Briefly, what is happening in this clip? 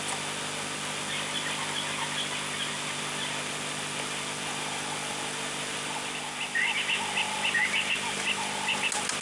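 Outdoor bush ambience.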